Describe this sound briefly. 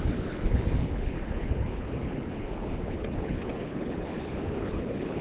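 Surf washing steadily onto the beach.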